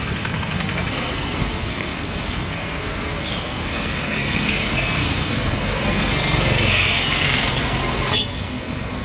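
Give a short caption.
Road traffic going by.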